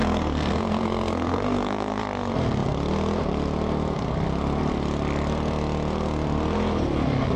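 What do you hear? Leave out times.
Sport quad engine revving up and down as the rider accelerates and shifts along a sand motocross track, heard close up from a helmet-mounted camera.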